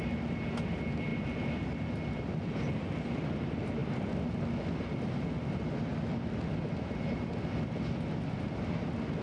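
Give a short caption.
Steady running noise inside the passenger car of an N700-series Tokaido Shinkansen train at speed: an even low rumble with a faint, high, steady tone above it.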